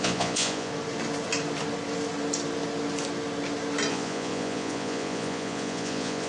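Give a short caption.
Light knocks and taps as a pressed cheese is handled, turned over and set back into a plastic cheese mould on the stainless press tray.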